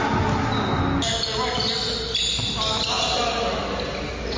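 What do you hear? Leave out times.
A basketball dribbled on a hardwood gym floor during a pickup game, with players' voices in a large gym hall.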